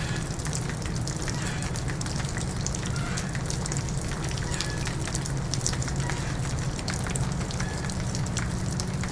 Medium Light Rain
Some medium to light rain occurring outside of my apartment window.
Storm, Ambience, Dripping, Light, Rain